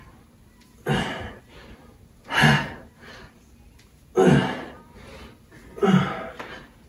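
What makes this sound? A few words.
breathing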